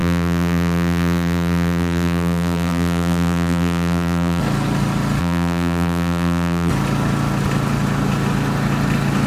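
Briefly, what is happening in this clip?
Ride-on lawn mower engine running at a steady speed while the mower is driven over grass.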